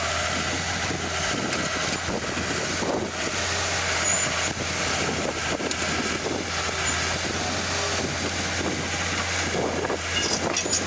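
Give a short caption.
Komatsu D37E-2 crawler dozer's six-cylinder 6D95L diesel running steadily as the machine drives, with clanking from its steel tracks.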